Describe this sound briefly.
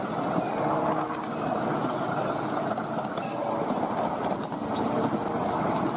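7¼ in gauge miniature railway train running along the track, heard from the passenger carriage: a steady noise of the wheels running on the rails.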